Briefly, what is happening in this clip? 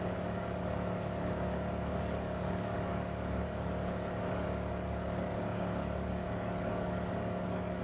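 Bucket truck's engine running steadily at a constant speed, powering the raised aerial boom.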